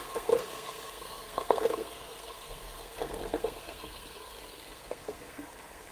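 Masala and oil sizzling in a pressure cooker as sliced carrots are tipped in from a steel bowl and pushed in with a wooden spoon. A few groups of light knocks and scrapes sound over the low sizzle.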